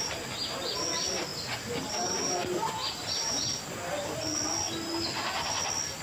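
A bird chirping faintly, one short high note repeated about once a second, with soft taps of a paintbrush dabbing on canvas.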